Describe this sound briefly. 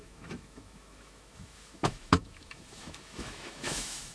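Knocks and thumps of a Toyota Sequoia's doors and the gear in its cargo bed being handled.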